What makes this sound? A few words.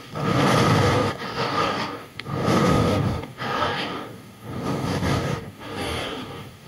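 breathing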